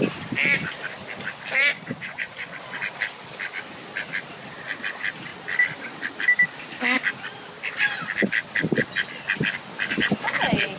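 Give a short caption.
Mallard ducks quacking: many short, clipped calls in runs.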